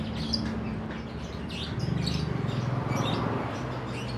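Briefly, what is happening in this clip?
Many caged lovebirds chirping at once, a dense chatter of short high chirps, over a steady low hum.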